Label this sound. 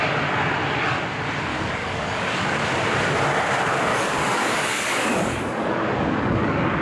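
jet engine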